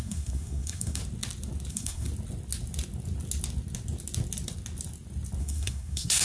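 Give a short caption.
Log fire burning in a cast-iron fireplace: a steady low rumble of flame with scattered sharp crackles and pops from the burning wood.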